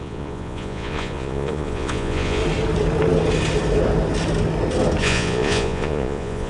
Tallinn, Kopli, Marine Academy
tram line 1+2 u-turn here. spring sunday morning ambience in front of marine academy. sounds of the harbour in the background